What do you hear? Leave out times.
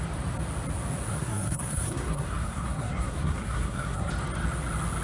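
GE B36-7 diesel-electric locomotive running at low speed with a steady low rumble as it creeps forward along the spur.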